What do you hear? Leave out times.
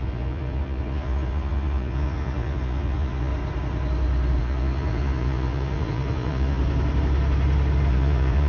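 Steady low rumble of a car driving on a paved road, heard from inside the cabin.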